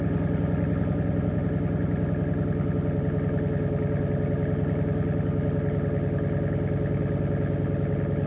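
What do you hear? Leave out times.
2017 Dodge Charger Scat Pack's 392 (6.4-litre HEMI V8) idling high on a cold start through a Borla Type S cat-back exhaust, a deep steady rumble.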